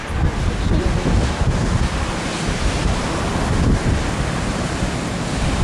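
Ocean waves breaking against the shore below, with wind gusting over the microphone in uneven low rumbles.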